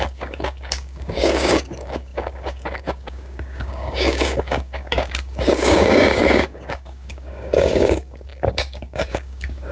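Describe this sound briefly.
Close-miked eating of spicy kimchi: a series of crunchy bites and chewing, coming in bursts with short pauses between them.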